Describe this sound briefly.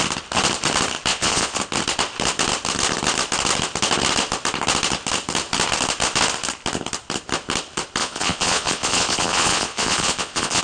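A consumer ground fountain firework crackling.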